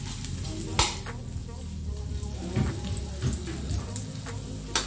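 Chopped onion sizzling in a little hot oil in a metal wok while a metal ladle stirs it, scraping and clinking against the pan with a sharp knock about a second in and a couple more near the end.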